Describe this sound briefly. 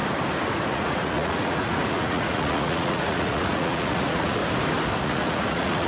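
Pacific Ocean surf breaking offshore and washing up a flat sand beach: an unbroken rush of water noise at a steady level, with no single crashes standing out.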